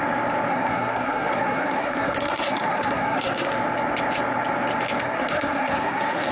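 Candy bar wrapper being handled and torn open: faint crinkling with irregular small clicks that start about one and a half seconds in, over a steady low hum.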